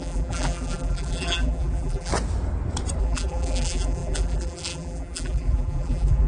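Sharp, irregular clicks and snips of hand gardening tools working garden soil during planting, about seven over several seconds, over a low rumble.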